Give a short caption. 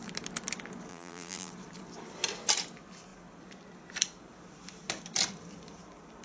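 Hands opening a mobile phone and taking out its SIM card.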